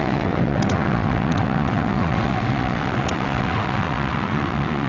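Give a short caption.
A DB Class 1440 (Alstom Coradia Continental) electric multiple unit passing at speed, mostly steady rolling noise.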